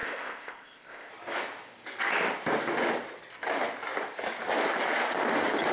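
A plastic parts-organizer box full of small nuts and screws being handled, with irregular bursts of rattling and clattering hardware.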